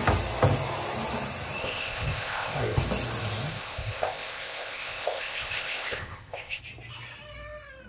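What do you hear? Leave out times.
Handheld shower spraying water steadily onto a wet kitten in a bathtub, with faint meows under the spray.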